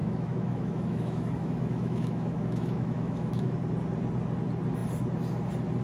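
A steady low hum, with a few faint crunches and chewing sounds from biting into crispy bánh xèo wrapped in lettuce.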